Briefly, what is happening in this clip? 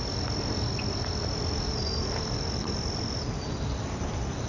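Steady high-pitched chorus of singing insects.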